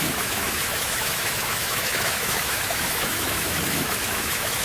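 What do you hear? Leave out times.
Shallow stream water running over rock, a steady rushing hiss.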